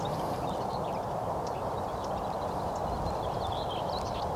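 Wind rushing over the microphone with a low, uneven rumble, and small birds chirping.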